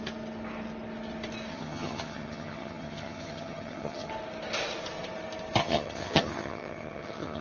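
Small vertical hydraulic baler running, its electric motor and hydraulic pump giving a steady hum while the press plate compresses cardboard. The lowest part of the hum drops out about halfway through, and a few sharp clicks or knocks come about five and a half seconds in.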